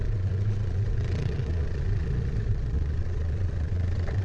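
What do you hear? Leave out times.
ATV engines running on a wooded trail.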